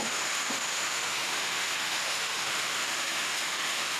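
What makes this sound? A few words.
rain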